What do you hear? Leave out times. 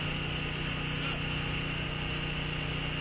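A small motor running steadily, a constant unbroken drone with a fixed hum.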